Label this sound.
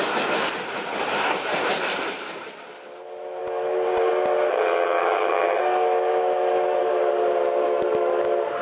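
steam whistle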